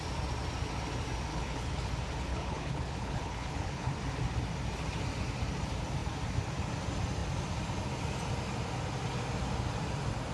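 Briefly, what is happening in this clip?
British Rail Class 47 diesel locomotive, with its Sulzer V12 engine, hauling a train away from a standstill, heard from a carriage window. A steady low diesel drone and rolling wheel-and-rail noise run under a thin whine that climbs steadily in pitch as the train gathers speed.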